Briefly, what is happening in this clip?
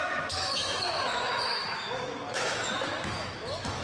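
A basketball bouncing on a gym's hardwood floor, with sneakers squeaking and players calling out, echoing in the hall.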